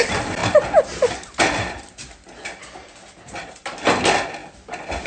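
Dog whining in a few short, high, rising-and-falling squeaks during the first second and a half, with a burst of scuffing noise about four seconds in.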